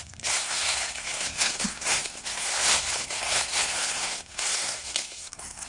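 Grey plastic poly mailer bag crinkling and rustling irregularly as hands open it and draw out the plastic-wrapped contents.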